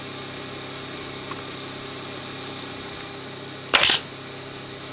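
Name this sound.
nail gun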